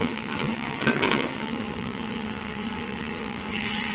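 Volvo crawler excavator's diesel engine running steadily while it digs in a trench, with a few knocks about a second in and a higher hiss joining near the end.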